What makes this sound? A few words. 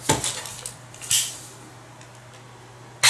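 airsoft gun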